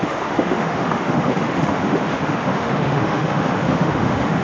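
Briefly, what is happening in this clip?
Steady flowing water, like a stream or small waterfall running over stone. A faint high chirping comes in a few times.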